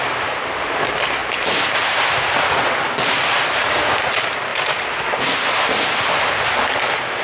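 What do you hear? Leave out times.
Fireworks display.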